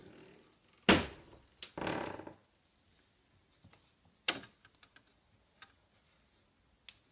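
Refrigerator door being opened and things on its glass shelf handled: a sharp knock about a second in, a short rustle, then a click and a few light taps.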